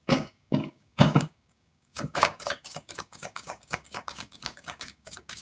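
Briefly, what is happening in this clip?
A deck of tarot cards being shuffled by hand.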